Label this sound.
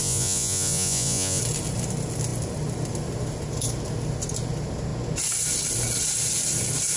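frying bacon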